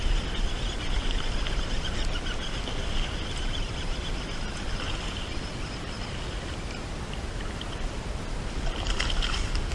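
Steady low rumble of wind and water around a kayak. About nine seconds in comes a short splash as a small bass is lifted out of the water.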